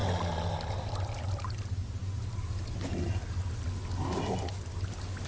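Water trickling and dripping over a steady low drone, opening with a sudden loud hit.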